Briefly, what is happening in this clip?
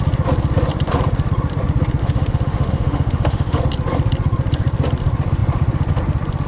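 Vehicle engine running under way, with frequent knocks and rattles over it.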